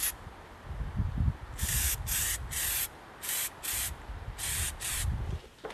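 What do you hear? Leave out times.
Aerosol can of rubberized undercoating spraying in a series of short hissing bursts, about a dozen, several in quick succession.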